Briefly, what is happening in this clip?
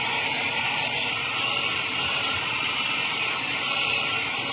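Hair dryer with a diffuser attachment running steadily on its high speed, hot setting: an even blowing noise with a thin, high-pitched whine.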